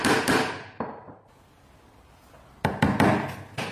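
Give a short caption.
A small hammer tapping nails into wood in quick bursts of rapid, evenly spaced taps.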